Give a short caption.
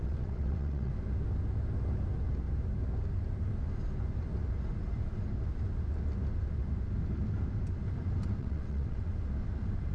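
Steady low rumble on the flight deck of a Gulfstream G650 rolling down the runway on its landing roll: engine, tyre and airflow noise blended together, with a few faint ticks.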